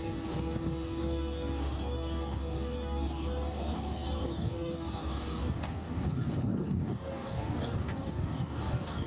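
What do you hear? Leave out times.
Hitachi hydraulic excavator's diesel engine running under load with a steady whine over it, as the machine digs and loads soil into a dump truck.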